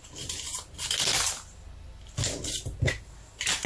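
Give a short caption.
Sticky tape being peeled and handled over a craft strip: several short rustling, crinkling bursts.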